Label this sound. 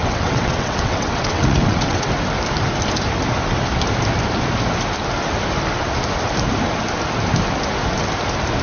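rain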